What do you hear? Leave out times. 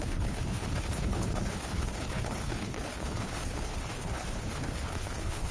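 Steady rain falling.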